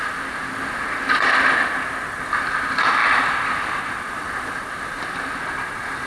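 Ice hockey skates scraping on the rink ice in three short bursts, at the start, after about a second and a half, and about two and a half seconds in, over a steady arena hum.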